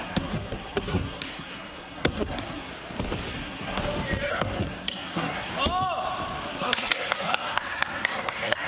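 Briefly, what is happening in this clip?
Bare feet running and rebounding on an inflatable airtrack, a quick series of dull thuds from take-offs and landings during a tumbling run of flips.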